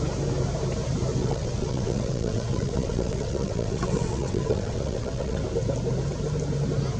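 Boat engine idling: a steady low hum.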